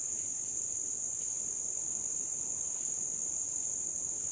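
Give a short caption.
Crickets trilling in a steady, unbroken high-pitched chorus over faint background hiss.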